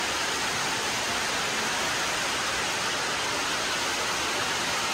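Heavy rain pouring down steadily on foliage and open water: a loud, even hiss.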